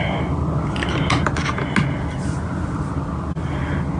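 A few light clicks and taps of small thin metal cutting dies being picked up and handled: a cluster of four or five clicks about a second in, then two quick clicks near the end, over faint steady room noise.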